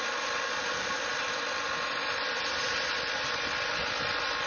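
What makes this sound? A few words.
belt sander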